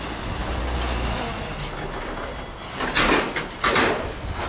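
An Audi convertible creeping up the steel upper deck of a car-transporter truck: a low rumble of engine and tyres, then three short loud clatters in the last two seconds.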